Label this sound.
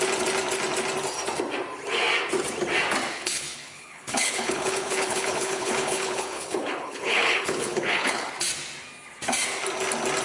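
crimping machine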